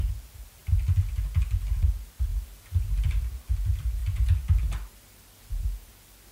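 Typing on a computer keyboard, heard mostly as muffled low thumps in quick runs with faint key clicks, a last single thump about five and a half seconds in.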